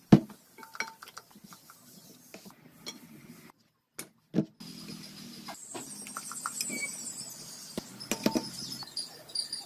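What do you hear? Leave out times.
Small metal engine parts, ball bearings and oil seals, being picked up and set down on cardboard.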